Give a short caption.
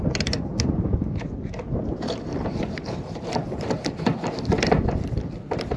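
Hand screwdriver working screws out of a metal solar-panel mounting bracket on a camper roof: irregular clicks, ticks and metal scraping. A low gusty rumble of wind on the microphone runs underneath.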